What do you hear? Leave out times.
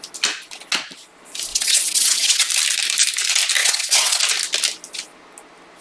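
Panini Prizm basketball card pack wrappers being torn open and crinkled in three long bursts, with sharp clicks of trading cards being flicked and shuffled in the hands between them.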